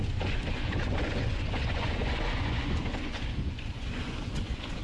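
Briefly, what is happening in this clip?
Wind buffeting the microphone of a mountain bike on a fast descent, over the hiss of tyres on a dirt trail and frequent rattles and knocks from the bike going over bumps.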